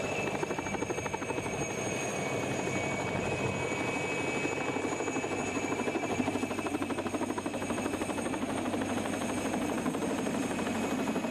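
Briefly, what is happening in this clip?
Mil Mi-2 helicopter hovering low, its twin turboshaft engines and rotor running steadily: a loud rushing noise with a high, steady whine over it.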